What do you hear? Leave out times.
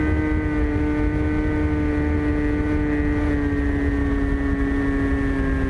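Onboard sound of a TBS Caipirinha flying wing's electric motor and pusher propeller in flight.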